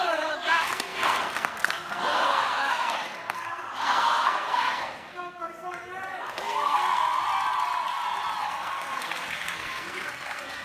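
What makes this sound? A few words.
crowd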